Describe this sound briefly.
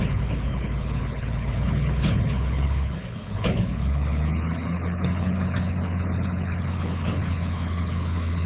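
Bulldozer's diesel engine working under load: a low, steady running note that steps up and down in pitch several times as the load changes, with a few brief drops in level.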